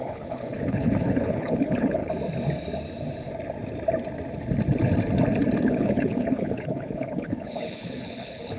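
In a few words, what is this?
scuba bubbles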